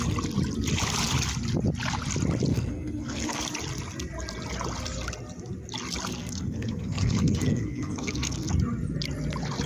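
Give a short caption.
Wind rumbling on the microphone over water lapping and sloshing, a rough, uneven noise.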